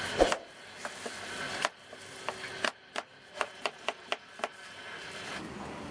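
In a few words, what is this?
knife chopping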